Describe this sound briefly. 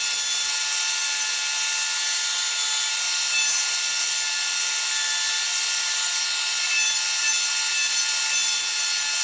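Table-mounted router running steadily with a high whine.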